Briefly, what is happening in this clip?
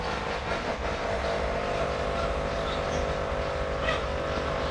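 A machine running steadily: an even droning hum of several steady tones over a low rumble.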